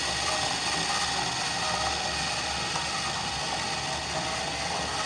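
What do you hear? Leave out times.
Battery-powered TOMY Trackmaster Stanley toy engine's small motor and gears whirring as it runs along a metal picnic table.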